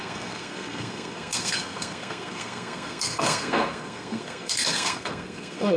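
Metal wok ladle and spatula clanking and scraping against a steel wok while squid and vegetables are stir-fried, over a low steady hiss of frying. The loudest clanks come about halfway through, and a brief wavering tone sounds near the end.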